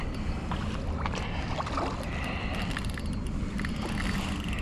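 Wind rumbling on the microphone and water lapping against a kayak's hull, steady throughout, with a few light clicks.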